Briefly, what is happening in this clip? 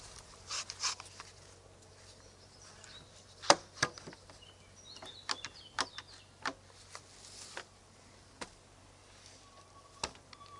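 Scattered light knocks and clicks of a wooden plank and tools being handled on a wooden workbench.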